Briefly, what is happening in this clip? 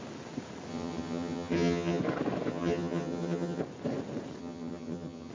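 Steady rain with thunder.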